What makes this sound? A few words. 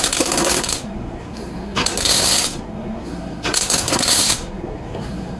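welder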